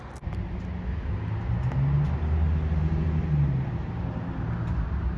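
A motor vehicle's engine running as it passes close by, with traffic noise. It swells to its loudest about one and a half to three and a half seconds in, then eases off and cuts off abruptly at the end.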